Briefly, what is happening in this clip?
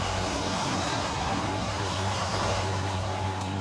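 Side-sealing bag-making machine running steadily: a constant low hum under a continuous wash of mechanical noise from its rollers and sealing head.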